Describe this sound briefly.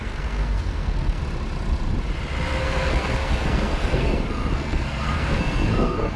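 Diesel engines of asphalt compaction rollers running steadily.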